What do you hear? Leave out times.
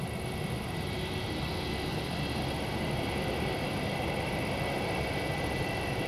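Airbus A321-200 airliner's twin jet engines running as it rolls along the runway: a steady high whine over a deep rumble, growing gradually louder.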